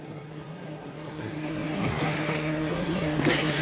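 A pause in speech filled by a steady low hum, with a rushing background noise that swells over the last couple of seconds.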